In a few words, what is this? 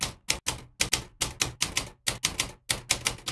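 engine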